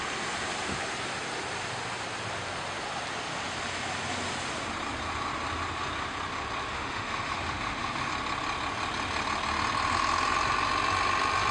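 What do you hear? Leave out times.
Traffic driving through a flooded street: engines running and tyres splashing through standing water.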